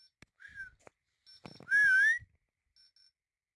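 A person whistling to call a dog: a short whistle about half a second in, then a loud whistle rising in pitch about one and a half seconds in.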